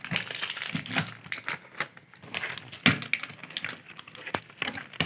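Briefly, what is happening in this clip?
Wrapped chocolate bars and a plastic tray box being handled.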